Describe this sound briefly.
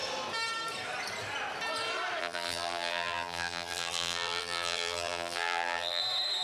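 Handball match sound in a large, echoing sports hall: the ball bouncing on the wooden court and players calling out.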